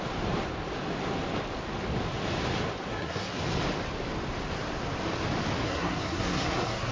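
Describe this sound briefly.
Churning Caldron, a scalding but not boiling hot spring pool, churning and surging as gas rumbles up through vents and roils the water.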